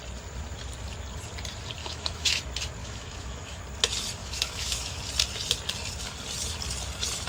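Water pouring into a steel pot of packet soup powder, then a metal spoon stirring the mix, clinking and scraping against the pot many times from about three and a half seconds in, over a low steady hum.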